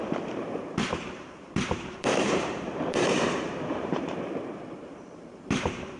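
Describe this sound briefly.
Multi-shot consumer fireworks cake firing in sequence.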